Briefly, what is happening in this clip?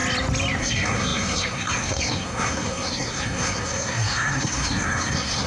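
Small birds calling.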